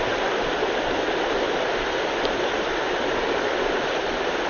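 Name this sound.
stream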